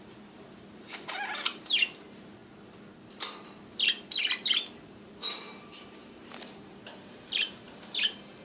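Pet budgerigars chirping: short, sharp chirps in scattered little clusters over a faint steady hum.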